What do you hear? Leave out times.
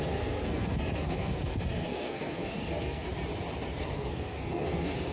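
Tractor-driven maize sheller running steadily as it shells dried corn cobs, with a few brief louder surges as basinfuls of cobs are tipped into its hopper.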